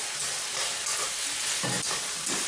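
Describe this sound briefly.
Pieces of ribeye steak sizzling in a frying pan.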